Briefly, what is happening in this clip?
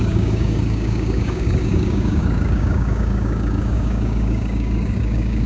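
Caterpillar 3064T four-cylinder turbo diesel of a Cat 312CL excavator running steadily.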